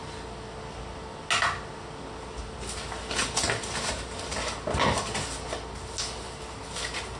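A stainless steel mixing bowl knocked and set down with one sharp clank about one and a half seconds in, then irregular crinkling and rustling of a paper bag being handled and opened, loudest a little past the middle. A faint steady hum runs underneath.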